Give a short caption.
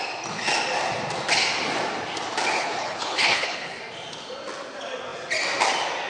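A squash ball being struck by rackets and hitting the court walls and floor, sharp knocks at irregular intervals echoing in a large hall, with voices in the background.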